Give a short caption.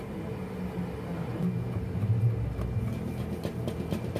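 Metal ladle scraping and clanking against a steel wok as minced pork is stir-fried.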